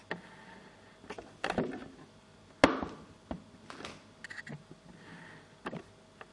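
Camera handling noise while the camera is moved and zoomed: about seven irregular knocks and taps, the loudest about a third of the way in.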